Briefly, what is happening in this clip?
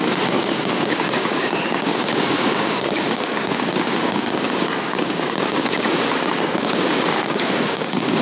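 Aerial fireworks display.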